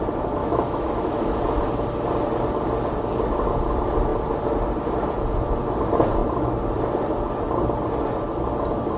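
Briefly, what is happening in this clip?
Steady mechanical hum over a constant rushing noise, with a few brief low bumps.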